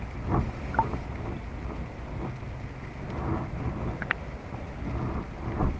not the best season for hydrophone, but...
21 February 2020, 14:20